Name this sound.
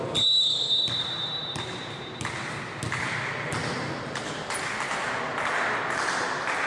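referee whistle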